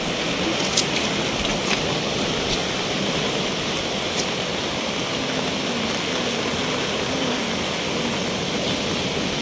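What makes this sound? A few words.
rain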